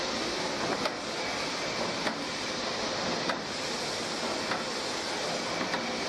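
Automatic labelling machine for pulp egg trays running: a steady mechanical whir from its conveyor and motors, with sharp clicks every second or so as trays are fed along.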